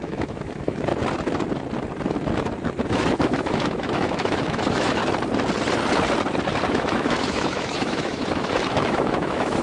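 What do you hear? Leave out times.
Bass boat running at speed across a lake: steady wind rushing over the microphone, with the boat's motor and water noise underneath.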